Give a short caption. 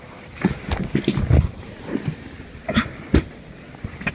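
Handling noise from plush toys being picked up and moved by hand close to the microphone: scattered soft knocks and bumps with brief fabric rustling.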